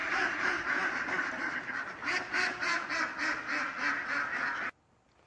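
A flock of mallard ducks quacking, many calls overlapping in a loud, busy chatter that cuts off suddenly about four and a half seconds in.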